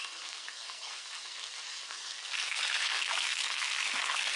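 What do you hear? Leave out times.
Whole scored fish frying in hot oil in a wok.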